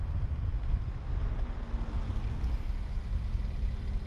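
A 2016 Volkswagen Jetta sedan drives slowly across a parking lot and pulls into a space. Its engine and tyres are heard over a heavy low rumble.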